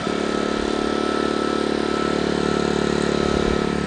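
Ryobi RYI2322E 2,300-watt inverter generator's small gasoline engine running steadily just after its first start, pushed on with the electric start. It is not loud, with an even engine note.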